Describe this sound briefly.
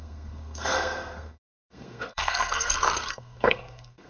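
A person breathing heavily in three deep breaths over a steady low hum. After abrupt cuts come short noisy sounds, ending in a sudden gush of tap water into a drinking glass that fades out.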